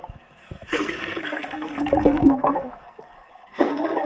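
Air bubbles blown out underwater by a diver shooting horizontal bubble rings, heard through an underwater camera. There are two bursts: one about a second in that lasts nearly two seconds, and another that starts near the end.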